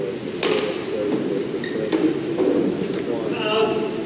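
Badminton rackets striking a shuttlecock during a knock-up: sharp single cracks, the loudest about half a second in and another about a second and a half later, over the murmur of voices in a large sports hall. A short pitched sound comes near the end.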